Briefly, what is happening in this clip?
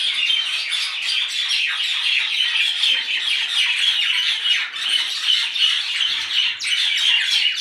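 Many birds chattering and squawking at once in a dense, continuous din.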